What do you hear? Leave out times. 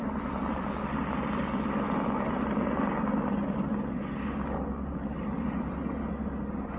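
Helicopter flying overhead with a steady drone of rotor and engine.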